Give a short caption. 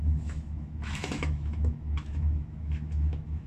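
A shoe sole crushing French fries and McDonald's paperboard fry cartons on a tile floor: irregular crinkling and crackling with sharper cracks now and then, over a steady low hum.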